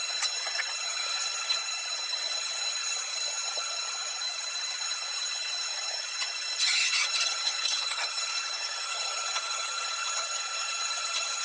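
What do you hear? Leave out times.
A steady high-pitched electrical whine over a hiss.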